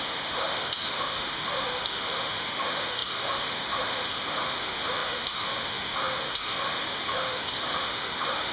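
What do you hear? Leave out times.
SpeedStroke GYM kayak ergometer flywheel spinning under hard sprint paddling.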